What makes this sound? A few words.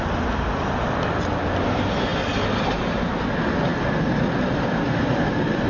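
hi-rail truck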